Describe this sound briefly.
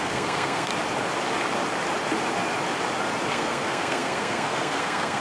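Steady outdoor ambience: an even wash of noise with no distinct sound standing out.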